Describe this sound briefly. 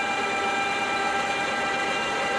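KAMI DKM 410 L centre lathe running under power: a steady whine of several constant tones over an even mechanical hum, with no change in pitch.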